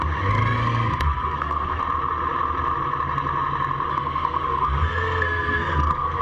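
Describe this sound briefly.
Motorcycle engine and wind noise heard from a camera mounted on the bike: loud while it rolls along and slows with falling pitch.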